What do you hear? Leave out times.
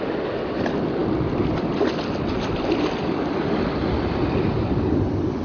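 Rushing river water with wind buffeting the microphone.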